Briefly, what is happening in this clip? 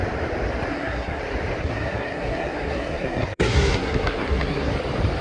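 Small surf breaking and washing over the sand at the shoreline, a steady wash, with wind buffeting the microphone.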